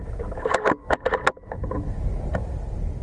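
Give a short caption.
Wind rumbling on the microphone of a scope-mounted action camera.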